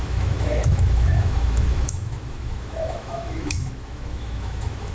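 A few scattered clicks from a computer keyboard and mouse while data is typed into table cells, over a steady low background rumble.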